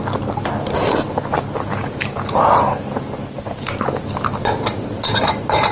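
A person chewing and biting a mouthful of food close to the microphone, with many short, wet mouth clicks. A few sharper clicks come near the end.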